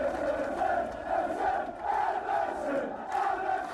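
A large football crowd chanting in unison, many voices holding a sung tune.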